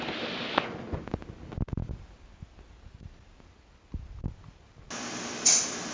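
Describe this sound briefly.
Small plastic toy pieces being handled.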